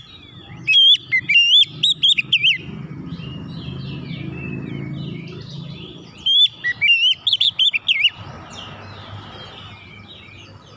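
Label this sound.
magpie-robin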